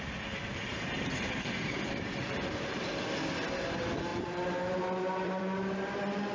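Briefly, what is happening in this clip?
Latvian Railways electric multiple unit running past along a station platform, its rumble building as it comes close.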